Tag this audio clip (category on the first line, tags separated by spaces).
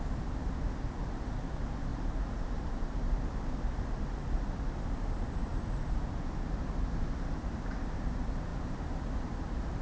Soundscapes > Nature
data-to-sound artistic-intervention